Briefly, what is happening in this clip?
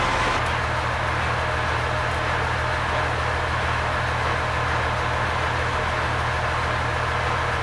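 Steady engine hum of trains idling at a station platform, with station background noise.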